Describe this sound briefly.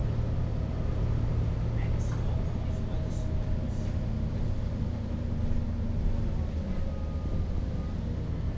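Bus engine running steadily as the bus drives along, heard from inside the passenger cabin.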